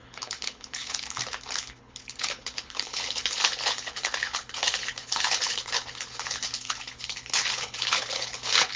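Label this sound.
foil wrapper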